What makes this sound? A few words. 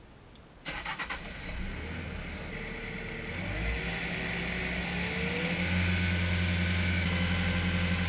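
skid steer engine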